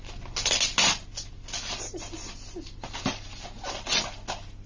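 Gift wrapping paper being torn and rustled as a present is unwrapped, with a loud rip about a second in and quieter crinkling and tearing after.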